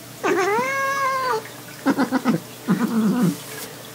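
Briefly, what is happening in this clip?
Long-haired domestic cat growling and yowling in a series of drawn-out moaning calls. The first two swell upward in pitch and fall away, and the later ones are lower and shorter. This is the cat's protest at being handled and groomed.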